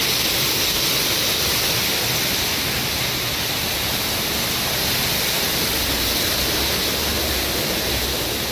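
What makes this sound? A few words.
running water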